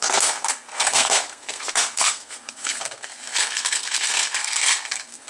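Small plastic and metal parts clattering and rustling in a clear plastic tub as fingers rummage through them, in an irregular run of clicks.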